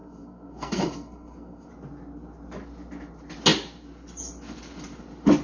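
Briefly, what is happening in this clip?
Cardboard shipping box being opened by hand, its taped flaps pulled apart, with three sharp cardboard knocks spread through it over a steady low hum.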